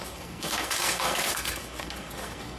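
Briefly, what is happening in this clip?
Crinkling of a plastic Sabritas snack-mix bag being handled.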